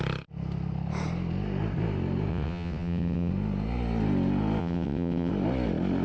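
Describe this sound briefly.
Dirt bike engines revving and running through rough woodland trail riding, with the pitch rising and falling as the throttle is worked.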